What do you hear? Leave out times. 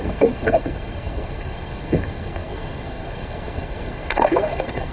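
Light knocks and clicks of a small crappie being unhooked by hand in a kayak.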